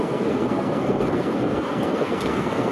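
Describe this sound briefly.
KiHa 52 diesel railcar running along the line, heard from inside through an open window: a steady rumble of engine and wheels on the rails with faint clicks.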